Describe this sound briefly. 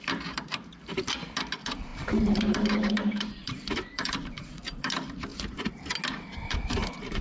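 Steel open-end wrench clicking and clinking irregularly against a fuel-line fitting at a Fiat 480 tractor's diesel filter, as the fitting is snugged up lightly over an aluminium sealing washer.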